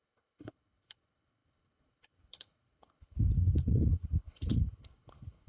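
A few scattered light clicks as a D-sub cable connector and test leads are handled on a workbench, then, from about two and a half seconds in, a denser, louder stretch of low thumps and rubbing with clicks as the connector is pushed onto a small ECU test box.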